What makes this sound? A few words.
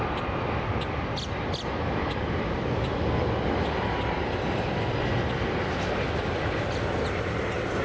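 jet airliner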